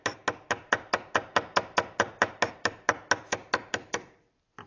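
Ball-peen hammer striking a seized old brake part clamped in a steel bench vise: quick, even metal-on-metal blows, about four a second, that stop about four seconds in, followed by a couple of lighter knocks. The hammering is meant to free the stuck, oil-caked part.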